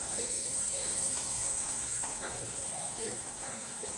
Soundscapes > Urban
Esta caminata dentro del Mercado de la Sierra, un mercado con mucha historia que surge en 1970. Sonidos típicos de un día común de la semana. Se escuchan sonidos de tacos, taquerías, taqueros, licuados, personas conversando tanto adultos como niños jugando. Audio realizado por Dalia Velazquez. This walk through the Mercado de la Sierra, a market steeped in history that opened in 1970. Typical sounds of an ordinary weekday. You can hear the sounds of tacos, taquerias, taqueros, smoothies, and people chatting, both adults and children playing. Audio by Dalia Velazquez